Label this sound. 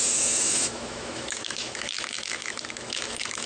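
spray paint can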